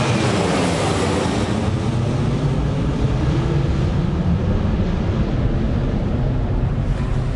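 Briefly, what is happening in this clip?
Boeing 737-800's jet engines climbing away after takeoff.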